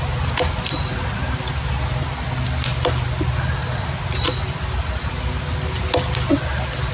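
LT Wright Bushcrafter HC carbon-steel knife carving a notch into the end of a green stick for the bowstring: sharp, irregular clicks as the blade bites into the wood, about seven of them, the loudest about six seconds in. A steady low rumble runs underneath.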